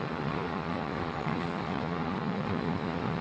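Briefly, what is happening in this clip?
Heritage diesel multiple unit running past at close range: the steady rumble of its underfloor diesel engine, with wheels clicking over the rail joints.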